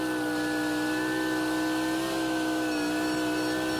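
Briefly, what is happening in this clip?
Small engine of a compact hydraulic tree-work machine running steadily at high revs as it drives, its pitch dipping briefly a few times as it takes load.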